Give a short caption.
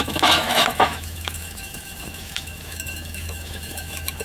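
Freshly fired raku tea bowls cooling, their crackle glaze giving off sharp glassy pings and clicks at irregular intervals as it crazes.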